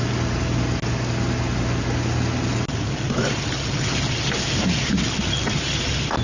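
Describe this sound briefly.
Shredded cabbage sizzling in an aluminium frying pan as a wooden spatula stirs it, scraping and knocking against the pan several times.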